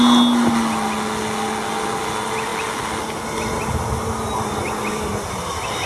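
Remote-control model Cessna's motor and propeller buzzing steadily overhead. About half a second in, the buzz drops a little in pitch and grows fainter, then fades out near the end.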